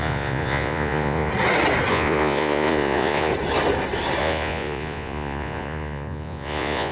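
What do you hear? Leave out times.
Team Corally Kagama RC truck running on a 4S battery across asphalt.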